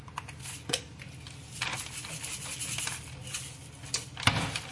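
Kitchen handling sounds: scattered light clicks and knocks of dishes and utensils over a steady low hum, with a louder knock about four and a half seconds in.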